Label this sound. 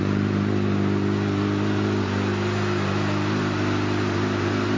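motorcycle engine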